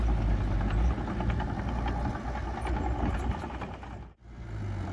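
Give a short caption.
Diesel engine of a small bulldozer running steadily at working revs, with a deep rumble.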